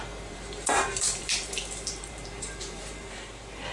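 Tomato wedges tipped from a metal bowl into a pot of broth and vegetables: a wet plop about a second in, another just after, then a few softer splashes and drips.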